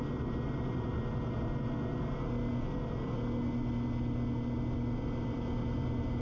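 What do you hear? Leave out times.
Quicksilver MX2 ultralight's two-stroke engine and propeller running steadily in flight, with a rush of wind over the microphone.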